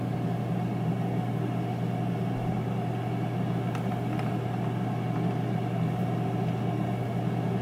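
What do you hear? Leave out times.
Power XL air fryer running a cooking cycle: its fan motor gives a steady low hum over an even rush of air.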